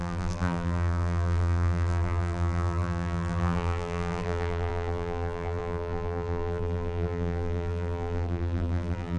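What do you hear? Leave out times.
A motor boat's engine running steadily.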